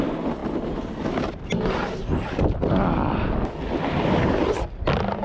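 Snowboard riding on snow: a continuous scraping, rushing noise from the board sliding and carving, mixed with wind on the body-worn microphone, with a couple of sharp knocks about one and a half and two and a half seconds in.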